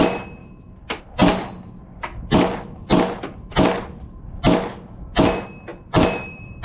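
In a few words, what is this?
gunshots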